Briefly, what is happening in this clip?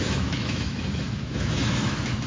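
Double-stack intermodal freight cars rolling past close by.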